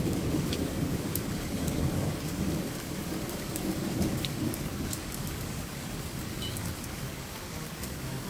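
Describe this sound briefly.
Thunderstorm.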